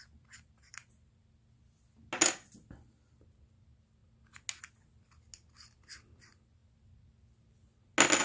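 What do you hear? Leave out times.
Stacked poker-chip-style board game tokens clicking against one another as they are handled and flipped through one at a time.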